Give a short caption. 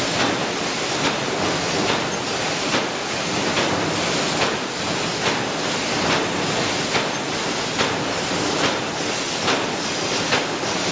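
Power presses stamping steel parts for concealed cabinet hinges.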